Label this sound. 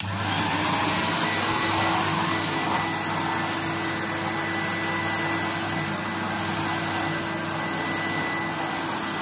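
vacuum cleaner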